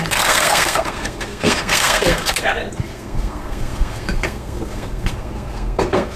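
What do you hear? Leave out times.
Aluminium foil rustling and crinkling as it is handled over a dish of food, with a few light clinks of kitchen dishes. Faint voices murmur in the background.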